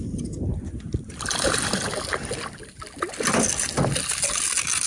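Small barramundi thrashing and splashing at the water's surface beside the boat as it is reeled in on a lure, with several sharper splashes near the middle.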